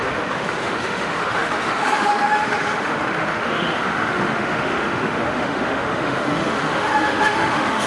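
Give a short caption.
A light canvas-covered goods truck's engine running as it drives past, over steady street noise.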